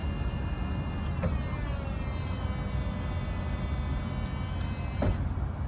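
Audi A4 Cabriolet soft-top mechanism running as the roof closes: a steady electric pump whine whose pitch drops slightly about two seconds in. Sharp clicks come just after a second in and again near the end.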